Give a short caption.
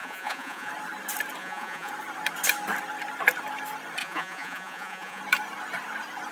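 Hands working a rubber hose and its clamp loose at a plastic engine intake manifold: scattered small clicks, taps and knocks of plastic and metal, with a few sharper knocks, over a faint steady hum.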